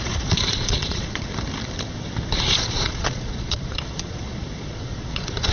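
Irregular crackles, scrapes and a few sharp clicks of dry leaf litter and twigs being brushed and pressed at ground level, over a faint steady hiss.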